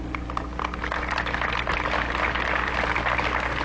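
Crowd applauding, a dense patter of hand claps that swells from about half a second in, over a steady low hum in the old recording.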